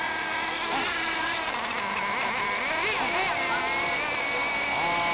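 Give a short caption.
Small nitro engine of an RC monster truck idling.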